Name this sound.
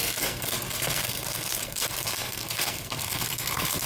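plastic packaging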